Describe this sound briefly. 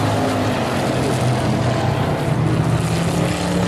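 A field of stock car engines running on a short oval track.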